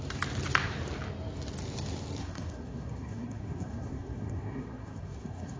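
Hands squeezing and crumbling dry, dusty sand-cement clumps, with sharp crunchy crackles in the first second, then softer, fainter crumbling. A steady low rumble runs underneath.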